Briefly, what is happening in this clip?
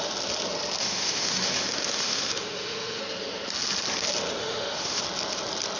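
Cordless stick vacuum running and sucking up small hard bits of debris off cardboard, the pieces rattling and crunching up the tube.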